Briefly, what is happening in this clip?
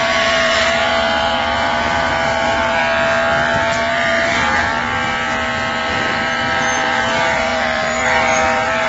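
Cordless dog-grooming clipper running with a steady buzz while it trims the hair on a puppy's muzzle and lips; its pitch sags briefly a few times.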